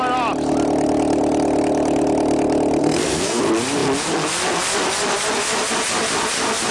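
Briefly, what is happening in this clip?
Nissan 200SX engine running through a hood-mounted 'fart cannon' exhaust: idling.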